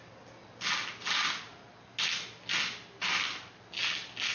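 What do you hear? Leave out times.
Off-camera handling noise from parts being picked up and moved: a few faint clicks.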